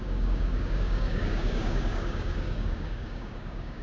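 A large coach bus passing close by: its diesel engine's deep rumble and tyre noise, loudest around the middle, then dropping off as it moves away.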